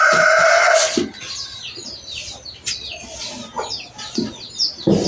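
A rooster crowing, its long call ending about half a second in, followed by faint chirping of small birds.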